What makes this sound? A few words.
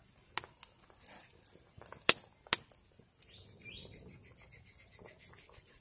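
cooking pot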